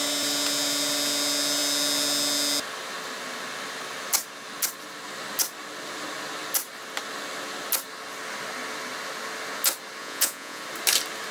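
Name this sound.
wood handling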